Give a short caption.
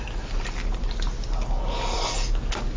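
Close-miked eating sounds.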